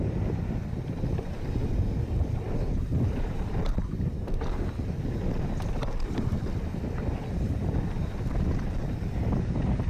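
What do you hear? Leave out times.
Wind buffeting an action camera's microphone during a fast mountain-bike descent on a dirt trail, with the tyres rolling over the dirt and a few sharp knocks and rattles from the bike over bumps.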